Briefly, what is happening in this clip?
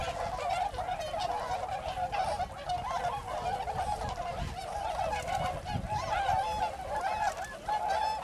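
A large flock of Bewick's swans calling all at once, a dense chorus of overlapping calls that never lets up.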